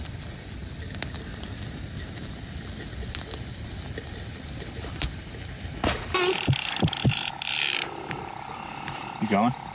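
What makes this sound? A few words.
aerator pump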